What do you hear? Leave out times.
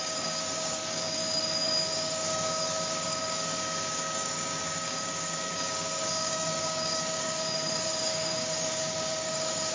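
Helicopter cabin noise in cruise flight: a loud, steady drone of engine, rotors and airflow, with a high hiss and a few steady whines running through it.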